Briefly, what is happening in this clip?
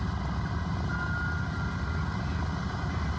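B-17 Flying Fortress's four Wright R-1820 Cyclone nine-cylinder radial engines running at taxi power as the bomber taxis: a loud, steady, low-pitched drone.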